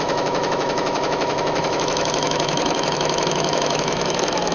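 Serger (overlocker) running at a steady speed, sewing a three-thread overlock seam through layered cotton quilt fabric: a fast, even mechanical rattle of needle and loopers.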